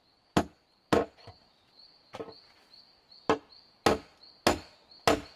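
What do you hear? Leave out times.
Wooden mallet pounding on the logs of a log bed frame.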